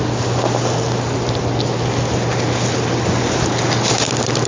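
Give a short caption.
Dry grass and dead leaves crackling as they are stepped through.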